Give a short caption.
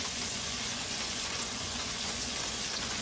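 Sliced onions sizzling in hot oil with whole spices as they fry toward light brown, stirred around the pan with a silicone spatula. A steady hiss with small crackles throughout.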